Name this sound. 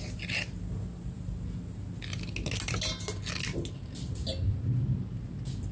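slate pencil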